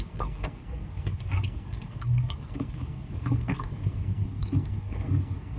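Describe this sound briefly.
A person chewing seafood with the mouth close to the microphone, with many small wet clicks and smacks throughout. Fingers squishing through sauce-coated shrimp and crab add to the clicks.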